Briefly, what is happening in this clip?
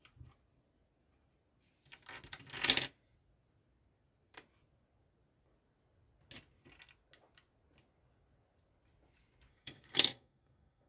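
Plastic LEGO bricks clicking and snapping as small pieces are handled and pressed together. Scattered sharp clicks.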